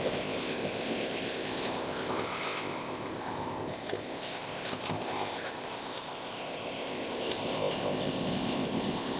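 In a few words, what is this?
surf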